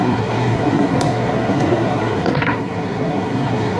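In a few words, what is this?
fan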